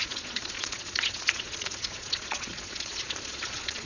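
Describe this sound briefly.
Panko-coated corn dogs deep-frying in hot vegetable oil in a cast iron skillet: a steady sizzle with scattered crackles and pops.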